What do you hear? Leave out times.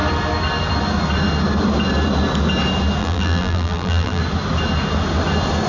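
BNSF diesel locomotives rumbling steadily as they pull a tank car.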